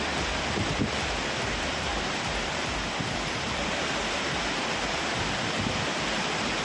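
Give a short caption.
Waterfall swollen by a flash flood: a steady, unbroken rush of falling water.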